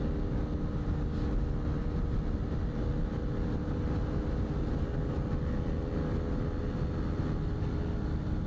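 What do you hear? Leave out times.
TVS Raider 125's single-cylinder engine running hard at a steady high road speed. Heavy wind rush on the phone microphone.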